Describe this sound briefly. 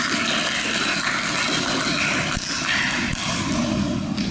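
Scattered audience clapping in a large hall.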